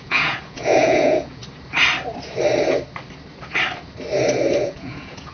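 A person breathing loudly in a steady rhythm: a short hiss, then a lower, rougher breath, repeated about four times.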